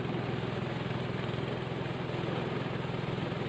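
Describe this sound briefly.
Engine-driven corn sheller running steadily, a constant engine hum under a dense, even mechanical noise as cobs are shelled.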